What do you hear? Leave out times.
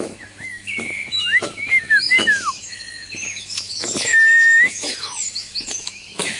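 Several songbirds singing over one another.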